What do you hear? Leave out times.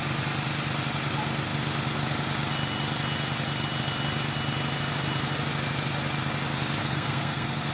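Small engine of a hydraulic rescue-tool power unit running steadily, a loud constant drone with a rapid even pulse, powering the extrication tools.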